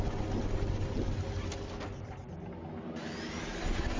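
Documentary soundtrack: a heavy low rumble with sustained droning tones. It dips in level through the middle and swells back sharply near the end with a rising sweep.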